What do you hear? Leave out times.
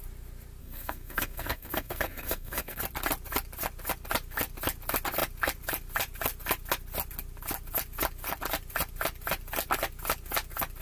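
Tarot deck being shuffled in the hands, a fast run of card snaps and flicks.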